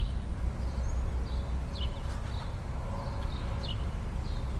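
Outdoor ambience: a steady low rumble of wind on the microphone, with short high falling bird chirps repeating about once a second.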